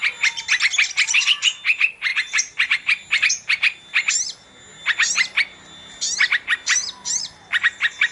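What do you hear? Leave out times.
Small songbirds chirping in a rapid, continuous chatter of short high notes, with brief higher trills breaking in now and then.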